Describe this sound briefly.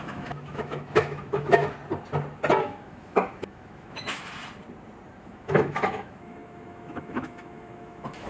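Hands working a large plastic water-cooler jug and desk-fan parts with tools.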